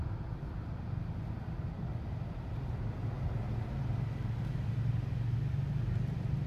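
An unseen engine running steadily: a low hum that rises slightly in pitch and level about midway. The audio cuts out completely for about half a second near the end.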